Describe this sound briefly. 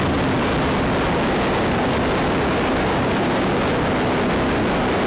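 Cruiser motorcycle engine running steadily at road speed, with loud wind rushing over the microphone.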